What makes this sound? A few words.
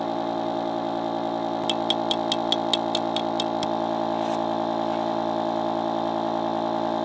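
air pump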